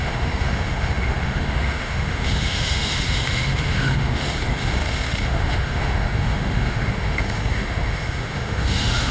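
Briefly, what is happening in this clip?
Boat's engine running with a steady low rumble, with wind on the microphone and bursts of water hissing past the hull.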